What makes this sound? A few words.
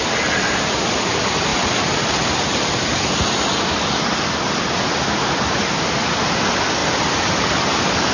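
waterfall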